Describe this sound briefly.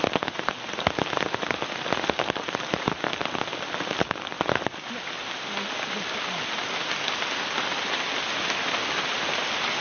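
Heavy tropical rain.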